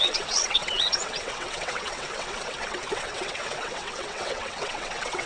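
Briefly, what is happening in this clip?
Steady running water, like a trickling stream.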